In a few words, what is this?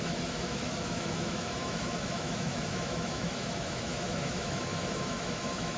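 frying pan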